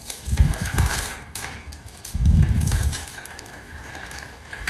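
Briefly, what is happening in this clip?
A metal chain being pulled and clinking against rusty steel beams, amid rattles and knocks, with three dull low thumps.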